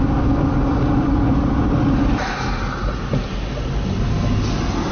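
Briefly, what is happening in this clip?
Car road noise heard from inside a vehicle on a wet, icy highway: a steady drone with a low hum.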